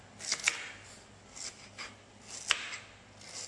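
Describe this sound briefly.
Kitchen knife slicing lemongrass into thin rounds on a wooden chopping board, each cut ending in a short sharp knock of the blade on the board.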